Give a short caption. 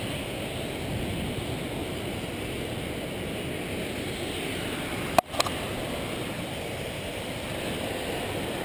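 Steady rushing outdoor noise.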